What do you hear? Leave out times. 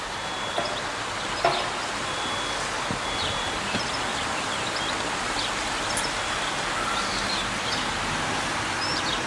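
Steady rushing of a river flowing over stones.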